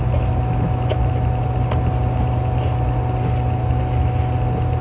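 A steady low hum with a faint steady whine above it, and a faint tap and soft paper rustles about one to two seconds in as a tissue is handled.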